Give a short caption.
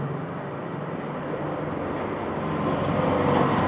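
A passing vehicle.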